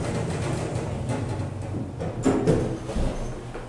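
Elevator's single-slide door closing over a steady low hum, with a brief louder sound about two and a half seconds in.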